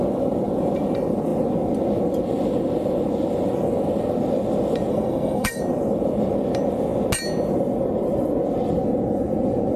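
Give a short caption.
Hammer blows on a flatter held against hot leaf-spring steel on an anvil, each with a short metallic ring.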